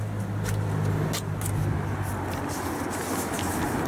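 A car engine idling: a steady low hum that grows a little louder, with a few light clicks over it.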